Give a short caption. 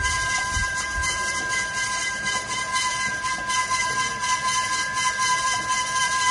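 Mini boba (tapioca pearl) making machine running: its motor and cutting rollers give a steady high whine over a hiss, with scattered faint clicks.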